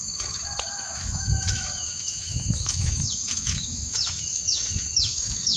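Steady high-pitched insect drone, with a bird repeating short falling call notes about twice a second from about two and a half seconds in. Low, uneven thuds from walking and handling the phone sit underneath.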